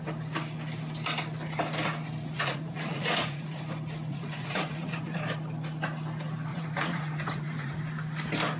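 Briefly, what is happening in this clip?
Cutlery and kitchenware being handled at a kitchen counter: scattered clinks and knocks.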